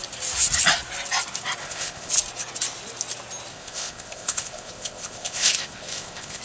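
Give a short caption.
A three-legged dog shifting about on tiled steps: scattered soft scuffs and light clicks, with faint dog sounds.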